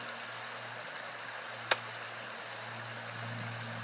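Shallow river riffle running steadily over stones, with one sharp click about two seconds in.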